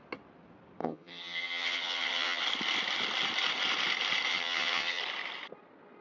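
A few light clicks, then a power sander's pad sanding the wooden handle of a meat cleaver: a steady, hissing rasp for about four seconds that stops abruptly.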